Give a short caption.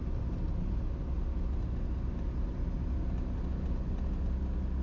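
Steady low rumble of road and wind noise from a vehicle driving along an asphalt road, picked up by a camera mounted on the vehicle.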